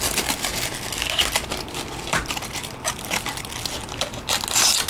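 Plastic wrap and foil trading-card packs from a Bowman Sterling baseball box crinkling and rustling as they are handled and opened, in scattered short crackles with a louder burst of crinkling near the end.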